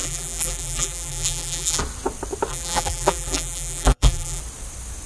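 Scattered small clicks and ticks of needle-nose pliers squeezing a plastic wire tap connector onto a wire, with light handling of the wiring and a brief cut-out about four seconds in.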